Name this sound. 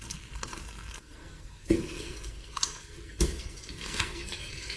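pouring liquid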